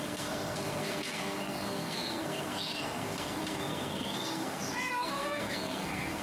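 Black-and-white domestic cat meowing twice in the last few seconds, a longer call followed by a shorter one.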